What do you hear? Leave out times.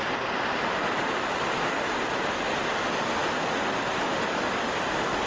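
Steady rushing of distant water, a river or waterfall, an even hiss-like roar that barely changes.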